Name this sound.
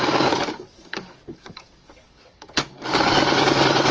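sewing machine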